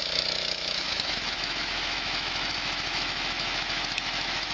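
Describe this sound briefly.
Engine machinery running steadily.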